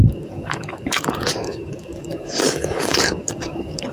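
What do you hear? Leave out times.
Close-miked chewing and wet mouth sounds of a person eating tilapia fish curry with rice by hand, with moist squishing as the fingers mix the curry-soaked rice.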